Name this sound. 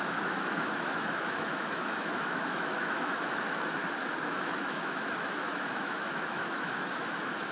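rain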